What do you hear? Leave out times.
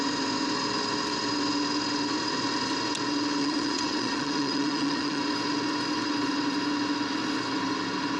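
Manual lathe running with a steady hum and whine from its spindle drive while a facing tool cuts across the face of a spinning round workpiece, throwing stringy chips.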